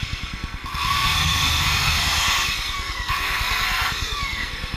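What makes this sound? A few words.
power saw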